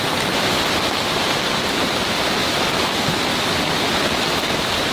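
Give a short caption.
Steady rushing of a swollen, fast-flowing river mixed with falling rain.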